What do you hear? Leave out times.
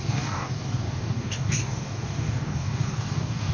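Long-tailed macaques calling: a few brief, high squeaks and squeals.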